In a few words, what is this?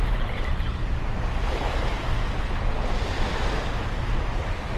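waves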